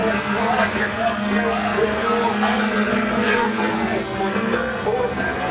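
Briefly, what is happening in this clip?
Several four-cylinder Hornet-class race cars running laps on a dirt oval, their engines rising and falling in pitch.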